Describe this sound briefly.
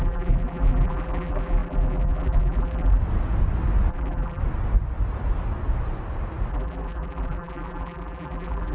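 Boeing 747 taxiing with its four jet engines at idle: a steady rumble with a faint even hum above it, swelling and easing a little.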